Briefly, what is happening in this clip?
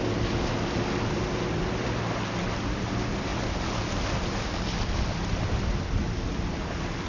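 Formula powerboat running at speed through choppy water: a steady engine note over rushing water and spray.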